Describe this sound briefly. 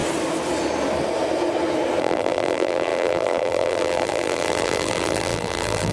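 Diesel multiple unit passing close by: a steady drone of its engines over the rumble and clatter of wheels on the rails.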